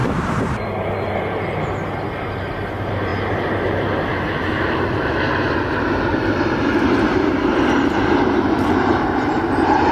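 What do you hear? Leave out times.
Distant jet airliner at cruise altitude heard from the ground, taken here for the Airbus A380 in view.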